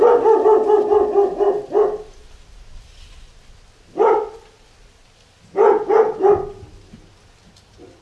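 A dog barking: a quick run of barks for about two seconds, then a single bark, then three barks in quick succession and a faint last one near the end.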